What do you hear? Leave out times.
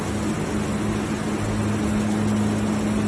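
Steady machinery hum over a constant rushing noise.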